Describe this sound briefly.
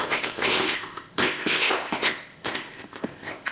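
Tin-plate toy car crumpling and crackling under heavy lug-soled boots, a steady run of sharp metallic crunches mixed with clinks of loose small metal parts.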